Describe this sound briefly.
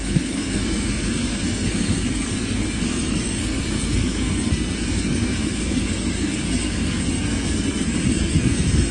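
Steady drone of diesel locomotive engines as a track-maintenance train shunts.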